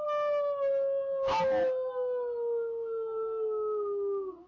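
Pug howling: one long, drawn-out howl that slides slowly down in pitch and fades out near the end, with a brief noisy break nearly one and a half seconds in.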